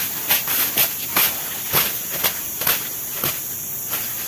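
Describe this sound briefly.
A leafy branch swept in short, sharp strokes over a freshly sawn ulin (Borneo ironwood) beam to brush off sawdust.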